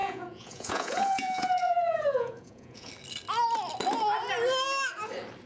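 A toddler squealing with laughter: one long high-pitched squeal that slides down in pitch, then a run of shorter wavering squeals a few seconds later. Two sharp clicks come about a second in.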